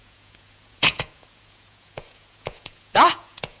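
A few short, sharp knocks or clicks against quiet room tone. The loudest comes about a second in, with fainter ones later.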